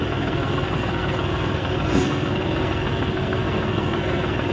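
John Deere 5042 tractor's three-cylinder diesel engine idling steadily.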